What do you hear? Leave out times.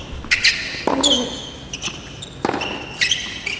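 Tennis rally on a hard court.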